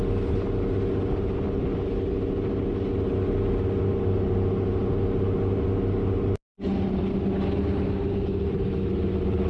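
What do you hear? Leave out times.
A small passenger ferry's engine running steadily under way: a low drone over the rush of water from the wake.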